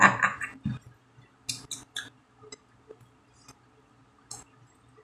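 Fingers picking at a pizza's toppings and crisp crust close to the microphone: a handful of short, scattered crackles and clicks over a few seconds.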